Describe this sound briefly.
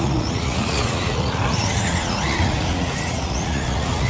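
Electric radio-controlled car motors whining as the cars are driven around on asphalt, with tyre noise.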